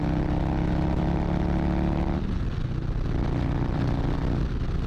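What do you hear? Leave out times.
Harley-Davidson Street Bob's Stage 2 cammed Milwaukee-Eight 114 V-twin pulling hard under throttle at highway speed.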